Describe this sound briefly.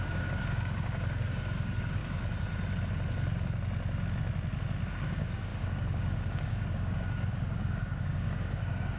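Boeing CH-47F Chinook running on the ground, its twin turboshaft engines and tandem rotors making a steady low rotor drone with a steady turbine whine above it.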